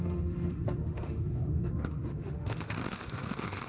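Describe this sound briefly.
Close-miked eating sounds: a man chewing raw lettuce and fried chicken with rice, with wet crunching and mouth clicks.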